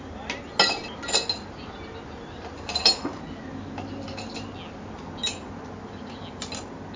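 Metal rod and tongs clinking and scraping against the crucible of an electric melting furnace, in several short, sharp, irregular clinks, the loudest about one and a half seconds in and again near five and a half seconds in.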